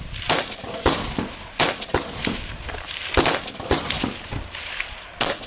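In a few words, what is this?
gunshots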